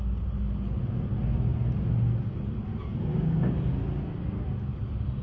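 Steady low background rumble that swells and eases slightly.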